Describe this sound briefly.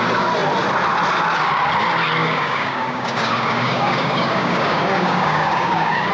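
A pack of saloon stock car engines racing together, with tyres skidding on the track surface.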